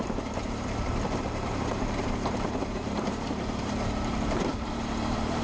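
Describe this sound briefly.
Suzuki V-Strom 650's 645 cc V-twin engine running under way on a gravel track, its pitch slowly rising and falling with the throttle, under a steady rush of wind and road noise.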